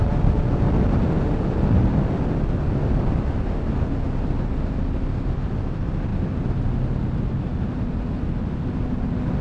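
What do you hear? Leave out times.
Motorcycle engine running at highway speed under a constant rush of wind over the microphone.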